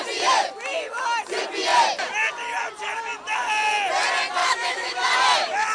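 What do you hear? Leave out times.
A crowd of protesters shouting slogans together, with hands clapping along.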